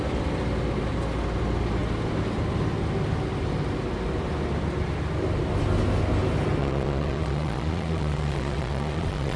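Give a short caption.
Inside a 1997 Mercedes-Benz O405 GN2 articulated bus.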